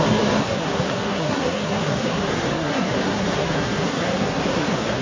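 Big hurricane-swell waves breaking, a steady roar of crashing surf and whitewater that dips slightly about half a second in and cuts off abruptly near the end.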